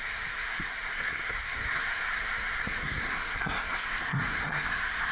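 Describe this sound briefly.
Muffled water sloshing and gurgling around a camera held underwater, over a steady hiss.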